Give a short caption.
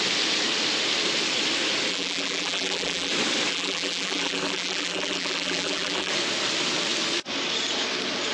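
Cauliflower and potato pieces frying in oil in a large iron kadhai: a loud, steady sizzle.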